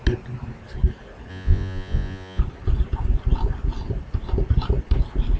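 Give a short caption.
Pen stylus tapping and stroking on a laptop touchscreen: scattered light clicks and soft knocks, with a few sharper clicks.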